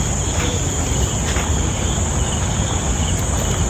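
Steady chorus of night crickets, a continuous high-pitched trill.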